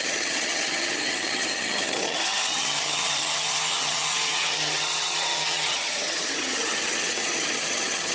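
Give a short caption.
Two-stroke petrol chainsaw cutting guava tree limbs at full throttle.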